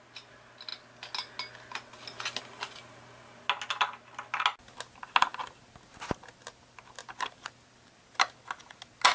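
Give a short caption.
Irregular light metal clicks and taps of an Allen key working the large Allen screws that hold a self-balancing scooter's wheel on.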